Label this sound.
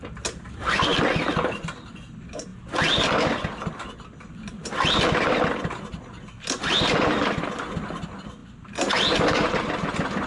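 lawn mower engine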